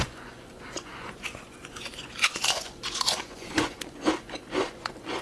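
Crisp chips being crunched between the teeth while chewing, a regular run of sharp crunches about two a second from about halfway in. At the start the foil chip bag crinkles as a hand reaches in.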